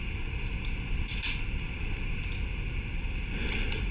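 A handful of faint, short clicks from a computer keyboard and mouse, scattered over a low steady background hiss.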